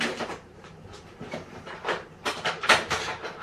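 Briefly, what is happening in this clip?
Scattered clicks and light knocks of small tools and reel parts being handled.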